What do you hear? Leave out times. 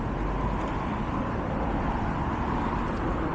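City street traffic, with vehicle engines running low as cars pass.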